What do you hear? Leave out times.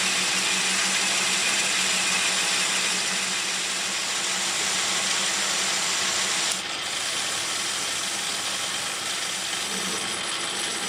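Metal lathe running while a carbide insert turns down a cast iron bar: a steady motor hum under the hiss of the cut.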